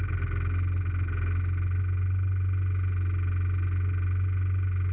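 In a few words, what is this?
ATV engine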